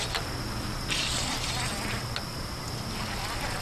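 Insects calling with a steady high-pitched drone, with two sharp clicks and a couple of brief soft hissy rustles as a fishing reel is worked to bring in a hooked catfish.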